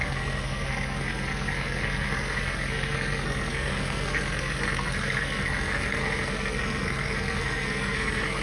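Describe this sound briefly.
Hummer H1 engine idling with a steady, even drone and a constant low hum.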